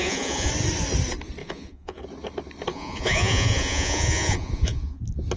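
Power drill-driver backing out screws from plastic trim panels, run twice for about a second and a half each, its motor whine rising as it spins up. Light clicks between the runs.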